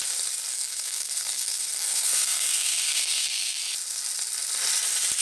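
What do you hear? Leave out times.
Pollock roe (myeongran) frying in hot oil in a rectangular nonstick egg-roll pan. A few faint ticks come first.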